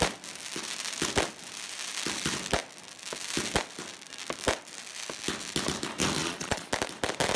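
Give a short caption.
Fireworks display: many sharp bangs in quick succession from bursting shells and firecrackers.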